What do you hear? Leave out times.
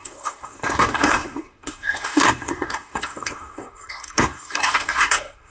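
Handling noise from the wiring harness and chassis of an opened CRT television: an irregular run of knocks and rustles as the wires and circuit board are pushed about by hand.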